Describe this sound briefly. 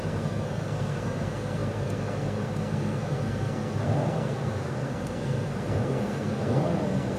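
Cabin hum of a Mercedes C 300's 2.0-litre turbocharged four-cylinder idling, steady throughout.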